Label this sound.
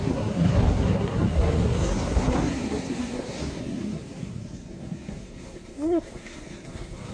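wind noise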